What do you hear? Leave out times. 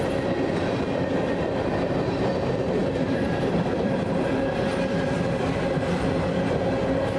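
Freight train's open-top hopper cars rolling steadily past, wheels clattering over rail joints and switches, with steady tones held over the clatter.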